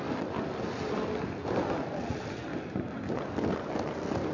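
Fireworks going off in many overlapping bursts: a dense, continuous crackle of pops and bangs with no pause.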